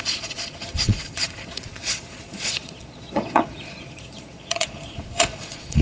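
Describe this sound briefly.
Light metallic clicks and clinks of hand tools working a spark plug into the outboard's cylinder head.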